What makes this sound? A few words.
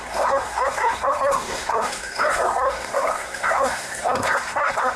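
dog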